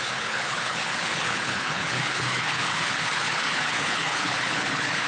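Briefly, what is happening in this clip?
HO-scale model train, a Jouef BB 36000 locomotive hauling Roco flat wagons, running past on the layout track.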